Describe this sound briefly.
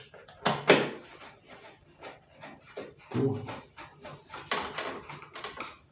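Bolts being tightened to secure the engine cover of a Subaru lawnmower engine: scattered sharp clicks and knocks.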